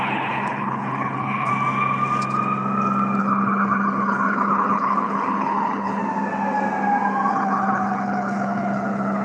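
Fire engine siren wailing, its pitch rising slowly over about four seconds and falling back, starting to rise again near the end. A steady low hum runs underneath.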